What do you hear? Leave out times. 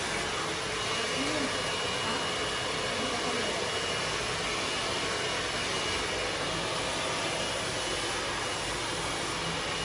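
Handheld hair dryer blowing steadily on a client's hair, a constant rush of air with a faint steady high whine.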